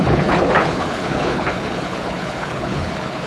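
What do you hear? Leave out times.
Onboard noise of an IMOCA ocean racing yacht under sail: a steady low hum from the hull with water rushing past, and three louder surges of water against the hull.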